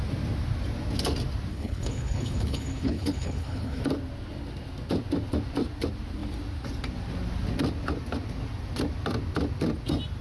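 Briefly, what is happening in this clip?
Cleaver chopping roasted meat on a chopping board.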